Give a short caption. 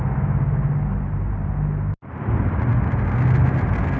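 Outdoor road traffic.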